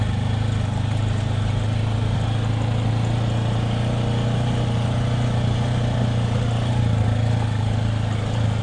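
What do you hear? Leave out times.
Side-by-side off-road vehicle's engine running steadily as it drives along a dirt trail, heard from inside the cab: an even, low drone with road noise.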